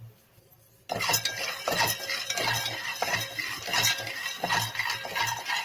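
Raw peanuts rattling and scraping around an aluminium pan as a wooden spatula stirs them for roasting: a dense, uneven run of small clicks that starts about half a second in.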